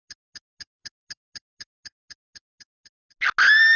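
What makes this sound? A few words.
ticking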